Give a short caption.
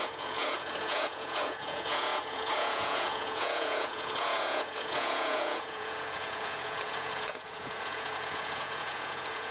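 Drill press spinning an adjustable circle cutter through a wooden board, a loud rough steady cutting noise as it cuts a round hole.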